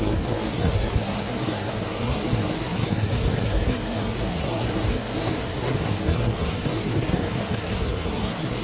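Steady rushing roar of a jungle waterfall pouring into its rocky plunge pool, with a low rumble underneath.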